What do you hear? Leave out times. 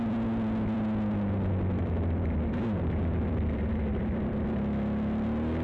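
Motorcycle engine heard from on board.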